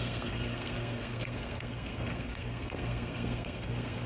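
About six sharp, irregular pops, the first about one and a half seconds in and the last near the end, over a steady low hum.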